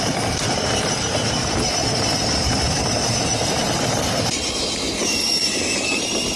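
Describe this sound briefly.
Battery-powered ride-on toy car driving on an asphalt street: a steady high whine from its electric motor and gearbox over the rumble of its wheels rolling on the road.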